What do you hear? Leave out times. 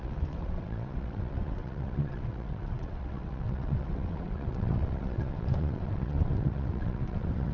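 Mitsubishi Pajero 4x4 engine running steadily while driving up a rough off-road track, with wind buffeting the microphone.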